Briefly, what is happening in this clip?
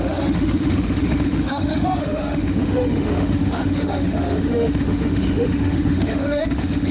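V-twin motorcycle engine idling steadily, with people talking over it.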